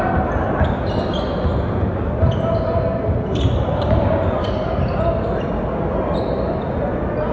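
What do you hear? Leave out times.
Basketball game in a gym: a basketball dribbled on the hardwood court, sneakers squeaking, and the crowd's chatter and shouts echoing around the hall.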